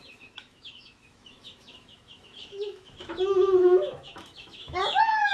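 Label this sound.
chick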